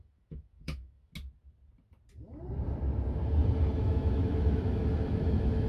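Several sharp clicks, then the rear air-conditioning blower fan switching on: it spins up over about half a second and settles into a steady rush of air with a hum.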